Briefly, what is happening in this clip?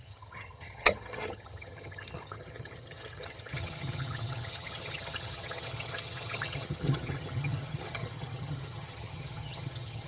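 Hot oil sizzling as a gram-flour (besan) coated naan deep-fries in a steel pan, with a few sharp clicks of metal tongs against the pan.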